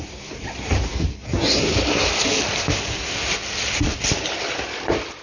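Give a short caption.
Plastic bubble wrap rustling and crinkling as it is pulled and unwrapped by hand.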